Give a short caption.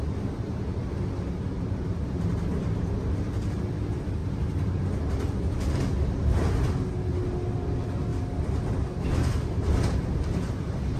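Single-decker bus on the move, heard from inside the passenger saloon.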